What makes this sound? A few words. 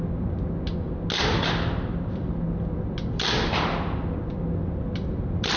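air rifle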